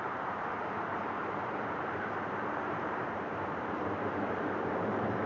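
Jet engines of a four-engine Boeing 747-400 climbing out just after takeoff: a steady, deep rushing rumble that grows gradually louder as the jumbo jet comes overhead.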